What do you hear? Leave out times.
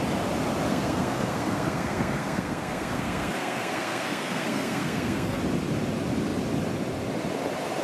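Ocean surf on a beach break: waves breaking and washing in, a steady rushing noise that eases and builds again.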